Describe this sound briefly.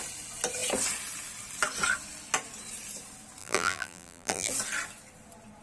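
Diced potatoes frying in a steel kadhai, sizzling while a metal ladle stirs and scrapes them around the pan.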